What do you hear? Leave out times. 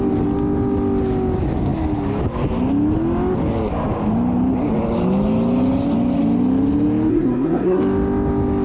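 Cars drifting on track: engines revving up and down in repeated rises and falls of pitch over tire squeal and the hiss of spinning tires.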